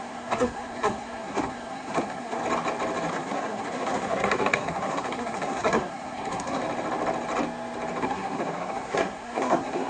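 Rikon 70-100 mini wood lathe running, its half-horsepower motor humming steadily while a knife blade held on the tool rest scrapes at the spinning branch. Irregular sharp clicks break through the cutting noise.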